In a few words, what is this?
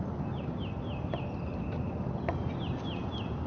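woodpecker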